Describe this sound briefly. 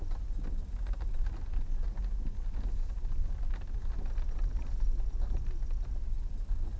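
Car rumble heard from inside the cabin as the car rolls slowly, with scattered small crackles and crunches from the tyres.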